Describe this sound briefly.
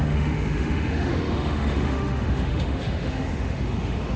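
Steady road traffic passing, a continuous rumble of car engines and tyres.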